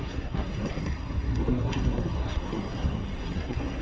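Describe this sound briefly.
Fat bike rolling fast downhill over a dirt mountain trail: a steady rumble from the wide tyres and wind on the microphone, with constant small rattles and knocks from the bike over the rough ground.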